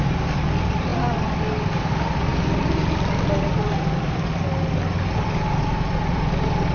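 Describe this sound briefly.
Small sappa boat's outboard motor running steadily at low speed, an even engine drone that holds unchanged throughout.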